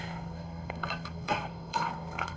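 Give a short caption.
Metal spoon clinking and scraping against a glass mixing bowl as a thick mayonnaise-based dressing is stirred.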